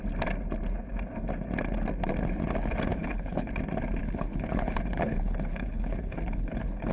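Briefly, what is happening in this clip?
Mountain bike riding a gravel forest trail, heard through a camera carried on the bike or rider: a steady rumble of tyres on gravel and air rushing past the microphone, with scattered sharp clicks and rattles.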